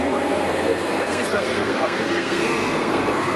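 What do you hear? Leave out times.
A column of heavy military vehicles driving past on a city street, with diesel engines running.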